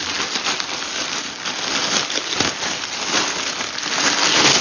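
Thin plastic bag crinkling and rustling as it is pulled and ripped open by hand, with the loudest burst near the end.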